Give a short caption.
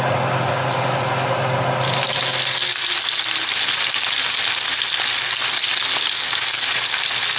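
Battered fish fillets frying in hot oil and butter in a cast-iron skillet.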